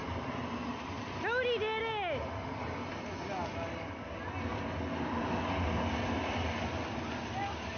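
Water jetting and splashing from a rockwork water feature, a steady rush of water. About one and a half seconds in, a child's voice briefly calls out a rising-and-falling 'whoa'.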